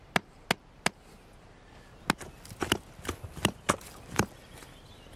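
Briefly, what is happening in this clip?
Tipi stake being hammered into the ground.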